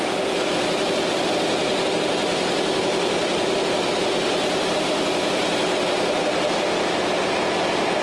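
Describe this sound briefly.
Large multi-cylinder diesel engine of a diesel-electric fireboat running steadily in its engine room, a constant, even drone that does not change pace.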